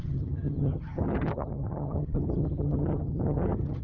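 Gusty wind on a small action-camera microphone: a constant low rumble with several louder gusts, and a man's short laugh near the start.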